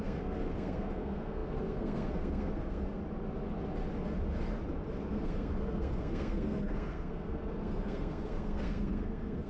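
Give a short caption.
City bus in motion heard from inside the cabin: a steady loud rumble of drivetrain and road noise, with a faint whine above it.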